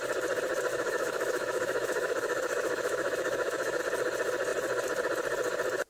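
LGB G-scale Shay model locomotive running in place on rollers: a steady, fast mechanical clatter from its motor, geared drive and moving cylinders. It stops abruptly near the end.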